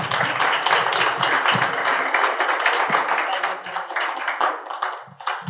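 Audience applauding, thinning out to a few scattered claps about four and a half seconds in.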